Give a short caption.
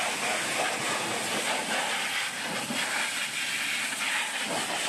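High-pressure washer jet spraying water onto a car's body panels and windshield, a steady loud hiss with the water spattering off the metal and glass.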